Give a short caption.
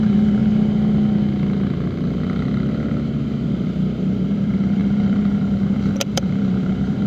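Quad bike (ATV) engine running at steady throttle on a woodland trail, its pitch dipping briefly a couple of times as the throttle eases.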